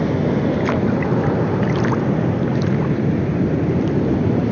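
Wind buffeting the microphone: a steady low rumble, with a few faint light ticks about a second and a half to three seconds in.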